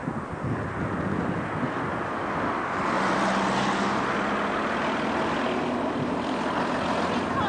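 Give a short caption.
Diesel double-decker buses running and passing by along a street, with engine drone and the rush of other traffic swelling and fading as vehicles go past.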